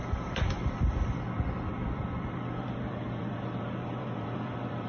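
Steady mechanical hum with a constant low tone, like a running fan. In the first second and a half come a few low bumps and one sharp click.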